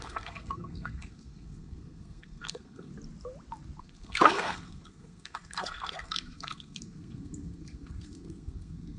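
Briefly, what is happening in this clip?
Kayak paddle dipping quietly into still water in slow strokes.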